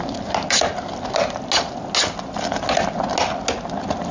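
Metal spoon clinking and scraping against the inside of a stainless steel electric multi-cooker pot while stirring diced eggplant in curry-spiced water, a string of irregular clinks about twice a second.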